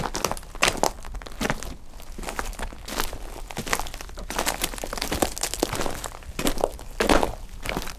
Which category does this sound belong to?
Sound effects > Human sounds and actions